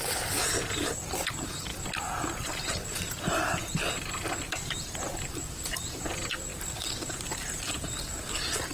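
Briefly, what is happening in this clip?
People eating with their hands: chewing and lip-smacking, heard as many short clicks.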